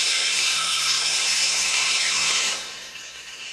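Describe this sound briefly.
Small electric RC helicopter's motor and rotor whining at a high steady pitch.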